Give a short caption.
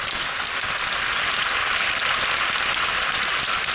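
Steady rain falling during a thunderstorm, a dense hiss of many small drop patters with no thunder heard.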